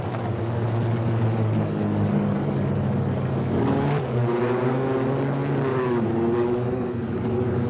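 Engines of Can-Am side-by-side race UTVs running hard, their pitch shifting up and down as they accelerate and back off, with one rising rev about halfway through.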